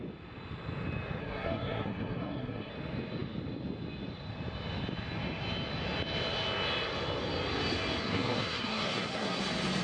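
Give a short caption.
Boeing 777-300ER's twin GE90-115B turbofan engines on final approach, passing low overhead.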